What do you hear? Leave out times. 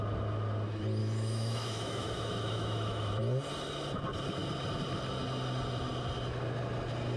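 Intake sound of an Audi S3's turbocharged 2.0-litre four-cylinder engine running through an APR carbon fiber open intake, heard up close in the engine bay.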